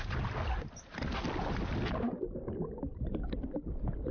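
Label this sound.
water splashing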